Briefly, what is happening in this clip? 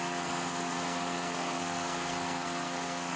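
An airboat's RMZ-500 two-stroke twin engine running steadily at an even speed, with no revving.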